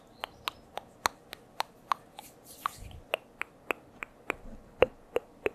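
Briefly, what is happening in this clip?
Close-miked wet mouth sounds.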